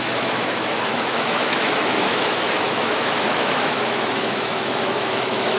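Harbour water washing against the rocks and seawall: a steady, even rushing. A faint steady hum joins it a few seconds in.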